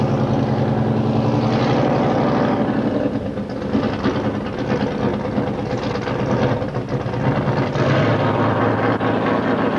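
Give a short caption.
Racing powerboat engines running at high speed as the boats pass, a loud, steady engine drone.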